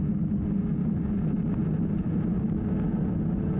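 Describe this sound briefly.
BMW K1200R inline four-cylinder engine running steadily as the motorcycle rides along at road speed, its drone mixed with wind rush on the microphone.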